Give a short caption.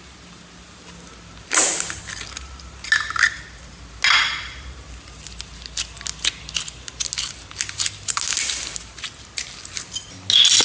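Hands handling slime loaded with foam beads and plastic buttons in a glass bowl: scattered sharp clicks and crackles.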